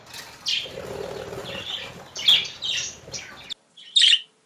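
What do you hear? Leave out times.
Budgerigar calls.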